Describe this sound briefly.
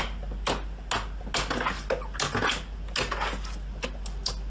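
Slime being squeezed, poked and pressed by hand, giving sharp wet clicks and pops.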